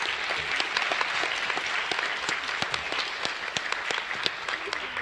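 Audience applauding, a dense patter of clapping that thins out slightly near the end.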